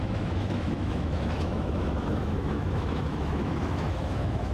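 The zoo park's small passenger train running past, a loud, steady rumble with a low engine hum.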